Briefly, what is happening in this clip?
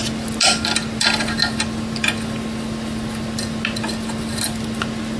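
Light metal clicks and scrapes as a Kel-Tec KSG mag plug bolt is wiggled out of its mag plate with fingers and a screwdriver.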